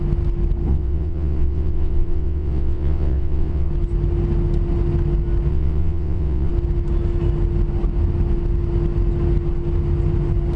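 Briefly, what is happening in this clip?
Airbus A320-200 cabin noise: the jet engines running steadily at low power, a constant hum over a deep rumble, with no rise in level or pitch, as when taxiing.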